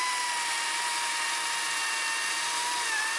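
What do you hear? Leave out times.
Makita cordless electric chainsaw, a short blip of the trigger.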